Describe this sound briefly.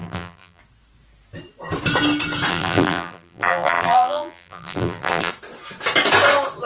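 Pots, pans and dishes clattering and knocking against each other as they are shifted about in a crowded kitchen cupboard.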